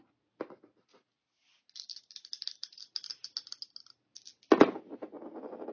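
Two dice picked up off a tabletop with a few clicks, then rattled in a cupped hand as a rapid run of small clicks for about two seconds. They are thrown a little over two-thirds of the way in: a loud clack as they land, then a clatter of them rolling on the table for about a second and a half.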